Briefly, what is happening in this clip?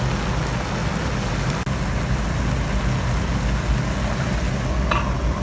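Beef bulgogi and vegetables simmering in a frying pan on a portable gas stove, the sauce bubbling and sizzling over a steady low hum.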